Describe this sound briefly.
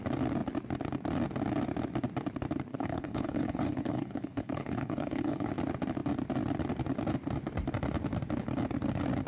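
Senatore Fireworks daylight display firing a dense, continuous barrage of rapid bangs and crackling, with no let-up.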